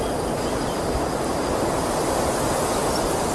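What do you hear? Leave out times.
Wind blowing across a barley field, swelling and easing in slow gusts. Small birds give short quick chirping phrases now and then.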